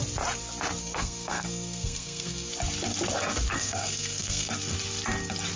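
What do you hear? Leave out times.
Chopped onion sizzling in a hot nonstick frying pan while a spatula stirs it, tapping and scraping against the pan in many short clicks. Later an egg is in the pan and sizzles along with the onion as it is scrambled.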